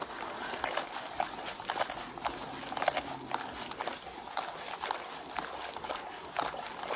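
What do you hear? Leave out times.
Footsteps of a person walking along a concrete sidewalk, picked up by a body-worn camera: a steady run of irregular knocks and clicks.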